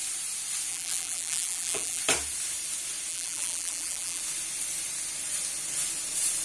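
Diced ridge gourd sizzling in oil in a clay pot while a silicone spatula stirs it: a steady hiss with one sharp knock about two seconds in.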